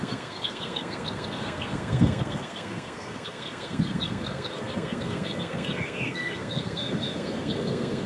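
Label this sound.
bird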